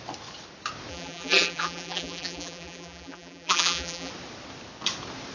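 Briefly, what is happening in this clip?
A few faint, scattered clicks and light crunches of small snack crackers and small cups being handled on a tabletop, with near quiet between them.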